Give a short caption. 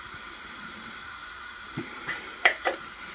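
Light, scattered clicks and taps from a plastic garlic-granules tub and a metal teaspoon being handled while the granules are spooned out.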